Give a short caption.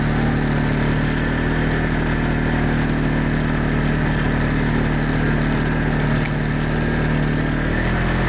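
Engine of an off-road vehicle running steadily at low speed.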